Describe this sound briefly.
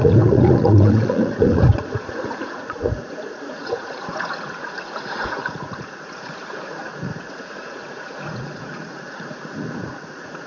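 Water moving against an underwater camera's microphone.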